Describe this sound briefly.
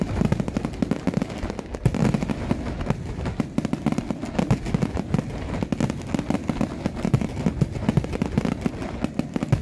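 Parente Fireworks aerial shells bursting in a finale: a rapid, nearly continuous barrage of loud bangs.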